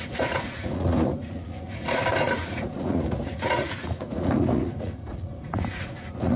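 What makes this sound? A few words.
plaster scraping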